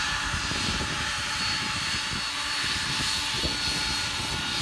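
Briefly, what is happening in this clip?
Air China Boeing 747-400 taxiing with its four turbofan engines running at taxi power. There is a steady layered whine over a low rumble that grows a little louder as the jet draws near.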